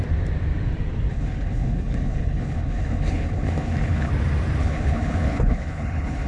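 A Chevrolet 2500 HD pickup's door slams shut once, sharply, about five and a half seconds in, over a low steady rumble.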